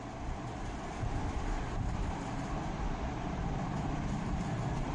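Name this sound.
rumble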